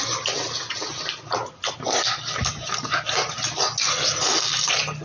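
People biting into and chewing juicy watermelon slices: an irregular run of wet crunches, smacks and slurps.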